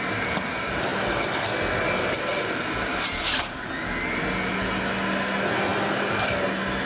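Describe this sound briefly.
Electric centrifugal juicer running, its motor whirring as Granny Smith apple pieces pushed down the feed chute are shredded by the spinning cutter, with a few sharp crunches as chunks hit the blade.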